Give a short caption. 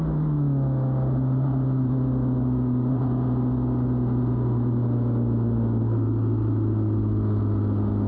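Onboard sound of an F4 open-wheel race car's engine under load.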